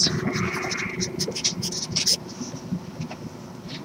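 Sharpie felt-tip marker writing a word on paper: a quick series of short, faint strokes for about two seconds, then it stops.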